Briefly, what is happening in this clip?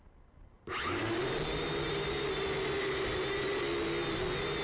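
Kyosho Quattrox EYE toy quadcopter's electric motors and propellers running with a loud, steady hum and whine, picked up close by its own onboard camera.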